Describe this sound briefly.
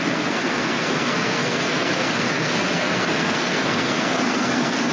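Montreal MR-63 rubber-tyred metro train pulling out along the platform: a steady, loud rush of running noise.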